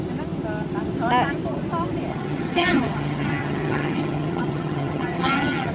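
Short bursts of people talking, a few seconds apart, over a steady low mechanical hum.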